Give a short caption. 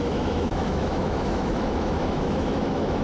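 Metro train heard from inside the car, running steadily at speed: a constant loud rumble of wheels on the rails with a steady hum.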